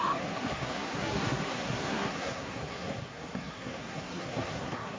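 Whitewater of river rapids rushing steadily, with wind buffeting the microphone.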